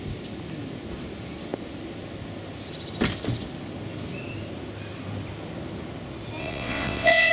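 Narrow-gauge diesel locomotive's horn sounding a steady note near the end, starting suddenly. Before it, only a quiet outdoor background with a single knock about three seconds in.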